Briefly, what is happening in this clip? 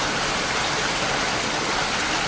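Steady rain falling, an even hiss that does not change.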